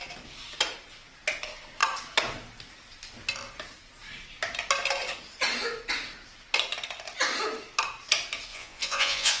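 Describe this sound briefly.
Plastic cups being lifted off stacks and set down on a tabletop and a tic-tac-toe board: an irregular run of light taps and clatter.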